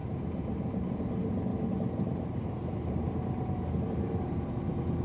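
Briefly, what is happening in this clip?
Cummins ISL9 8.9-litre inline-six diesel engine of a NABI 40-SFW transit bus running steadily as the bus is under way, with small rises and falls in level.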